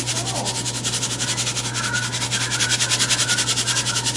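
Dry breadcrumbs being shaken from a canister onto a casserole: a rapid, even patter of soft hissing pulses, about ten a second. A steady low hum runs underneath.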